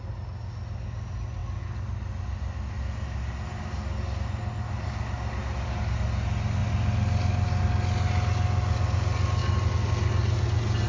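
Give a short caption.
Kansas City Southern diesel freight locomotives, a GE ES44AC leading an EMD SD70ACe, passing under power.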